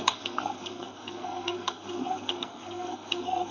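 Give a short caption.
SilverCrest SBB 850 D1 bread maker kneading dough: its motor hums steadily while the paddle turns the dough ball, with regular soft knocking throughout.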